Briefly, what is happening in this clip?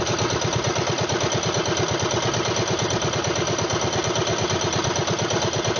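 Small engine of an outrigger fishing boat running steadily and loudly at a constant low speed, with a fast, even firing beat.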